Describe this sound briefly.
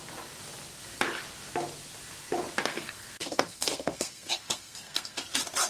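Metal spatula scraping and clinking against a metal kadai as cooked rice is stirred and mixed into sautéed shredded cabbage.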